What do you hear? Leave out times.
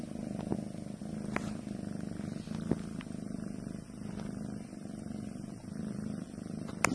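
Domestic cat purring close to the microphone, a steady low rumble that swells and eases with its breathing, broken by a few brief sharp clicks.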